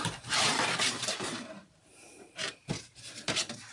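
Plastic DVD cases scraping and sliding against each other and the cardboard box as one is pulled out, followed by a few light plastic clicks.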